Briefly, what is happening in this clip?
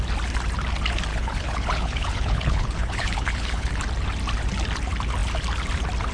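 Double-bladed kayak paddle splashing and water dribbling off the blades with each stroke, as an inflatable kayak is paddled through calm water. Faint and continuous, with a steady low rumble underneath.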